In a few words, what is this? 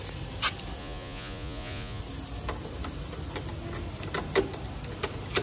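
ignition key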